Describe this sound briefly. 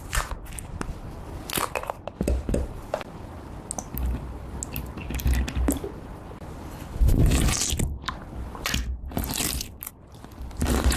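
Clear slime mixed with glitter glue, folded and squeezed by hand.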